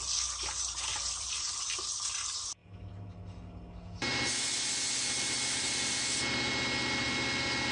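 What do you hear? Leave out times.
Short scrubbing and clicking of a toothbrush on a rusty metal part in a dish of liquid.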